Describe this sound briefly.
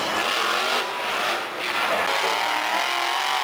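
Monster truck's supercharged V8 engine revving hard, its pitch rising and falling.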